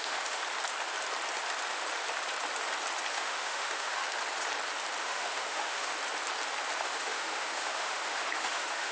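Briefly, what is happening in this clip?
Heavy rain falling on a water surface: a steady, dense hiss of countless drops, with a few sharper individual drop ticks.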